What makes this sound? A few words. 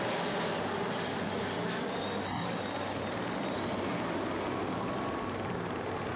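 jet engine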